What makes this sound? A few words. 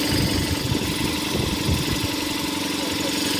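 engine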